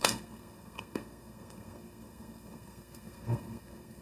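Close-up eating sounds: a sharp crunch from biting crispy fried food about a quarter second in, a few smaller clicks of chewing around a second later, and a short low thump near the end.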